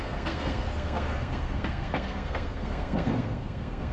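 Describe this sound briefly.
Passenger train coach running on the rails as it pulls out of a station: a continuous rumble with wheels clattering irregularly over rail joints.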